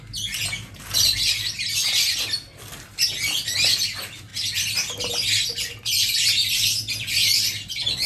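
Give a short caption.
A brush scrubbing wet cement-based waterproofing coating onto a rough concrete slab.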